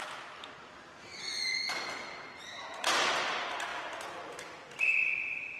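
A sharp thud rings through the sports hall about two and a half seconds in. Near the end comes one long, steady referee's whistle blast lasting about a second and a half. A wavering high squeal comes shortly before the thud.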